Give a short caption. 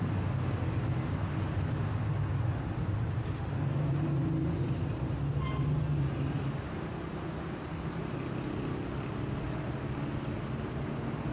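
City street traffic.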